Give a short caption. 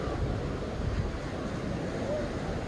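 Ocean surf breaking and washing up on the beach.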